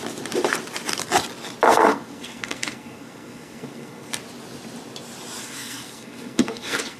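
Tarot and oracle cards being gathered up by hand from a cloth, sliding and rubbing against each other. There is one louder thump about one and a half seconds in and a few light taps near the end.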